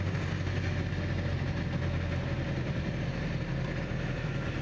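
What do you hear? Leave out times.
Old Jeep's engine running steadily at cruising speed, a low drone with road noise.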